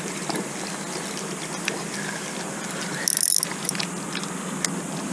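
Spinning reel cranked in a short burst about two and a half seconds in, followed by a single click, while a hooked fish is being played on a bent rod; otherwise a faint steady background.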